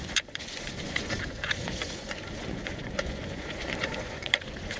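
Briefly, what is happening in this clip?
Mountain bike ridden fast down a dirt forest trail: tyre noise on the ground with the bike rattling and knocking over bumps, and a few brief swells of hiss.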